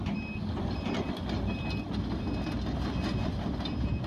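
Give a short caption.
2013 Link-Belt 130X3 hydraulic excavator working, its diesel engine running steadily under hydraulic load.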